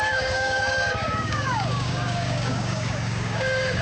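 Engine of a utility side-by-side running at low speed as it passes close by, a steady low hum that grows firmer about a second in. People's voices rise and fall over it.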